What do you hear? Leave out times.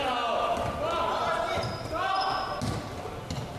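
A basketball bouncing and thudding on a hardwood court during play, with players' voices calling out throughout, all echoing in a large sports hall.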